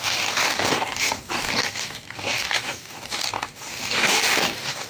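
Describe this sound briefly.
Black plastic nursery bag crinkling and tearing in irregular rustles as it is peeled off a plant's root ball by hand.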